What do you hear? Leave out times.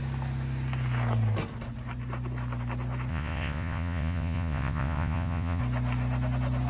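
Jeep Wrangler engine running at low crawling speed, its pitch rising and falling as the throttle is worked over rocks.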